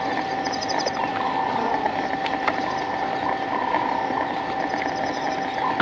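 Steady chorus of frogs and insects, with a short rapid high trill about half a second in and again about four and a half seconds in, and scattered sharp clicks.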